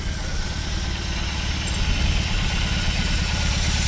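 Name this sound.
motorcycle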